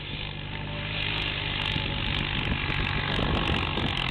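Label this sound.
ATV engine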